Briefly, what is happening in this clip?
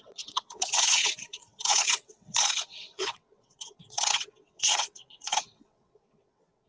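Close-miked chewing of crunchy food.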